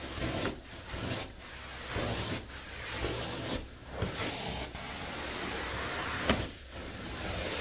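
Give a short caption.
Carpet-cleaning extractor's detailer tool drawing air and water along the carpet edge: a loud, steady suction hiss that dips briefly again and again.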